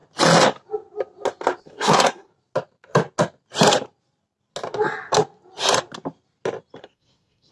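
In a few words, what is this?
drill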